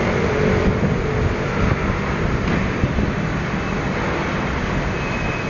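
Steady rumble of city road traffic, with a faint hum that fades out in the first second or two.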